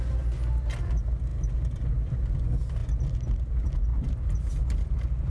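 Car driving down a rough dirt road, heard from inside the cabin: a steady low rumble of tyres and suspension, with scattered knocks and rattles as it goes over bumps.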